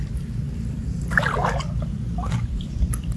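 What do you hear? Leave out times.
Water splashing and sloshing in about four short bursts over a steady low rumble, as a gill net is worked in the water.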